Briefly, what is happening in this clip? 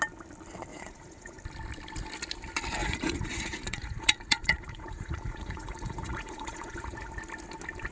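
Beef curry bubbling in an open clay pot, with many scattered pops and clicks as its last water cooks off in ghee.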